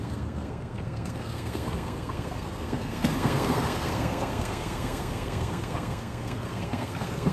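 Waves washing in at the shoreline, with wind on the microphone.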